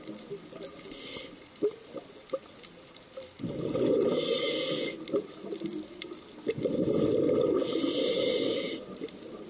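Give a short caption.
Scuba diver breathing underwater through a regulator.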